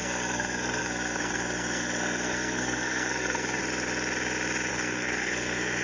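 Kubota DC-70 combine harvester's diesel engine running at a steady pitch as the machine drives through flooded rice paddy.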